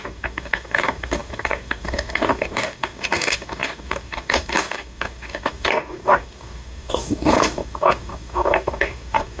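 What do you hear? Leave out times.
Small screwdriver working screws out of a plastic solar-panel mount, with many small irregular clicks and scrapes of the screwdriver and plastic parts being handled.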